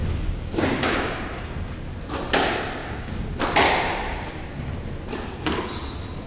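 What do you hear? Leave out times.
Squash rally.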